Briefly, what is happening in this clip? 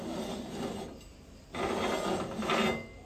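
Threaded brass locking ring of a stainless-steel grinder-type juice mixer being screwed down by hand onto its housing: metal-on-metal grating in several separate turns.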